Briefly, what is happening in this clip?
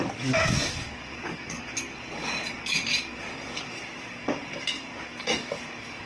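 Clatter of tableware at a meal.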